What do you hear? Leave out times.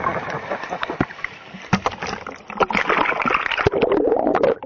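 A swan running across the river surface to take off.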